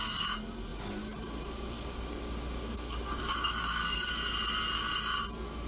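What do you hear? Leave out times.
Bench grinder grinding a small steel drive dog. There is a high grinding whine while the part is pressed to the wheel.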